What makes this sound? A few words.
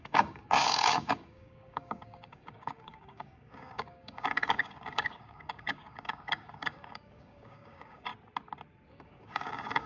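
cordless drill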